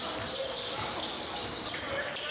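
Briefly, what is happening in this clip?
Live basketball game sounds in a large gym: the ball dribbling on the hardwood floor, mixed with indistinct players' voices and calls.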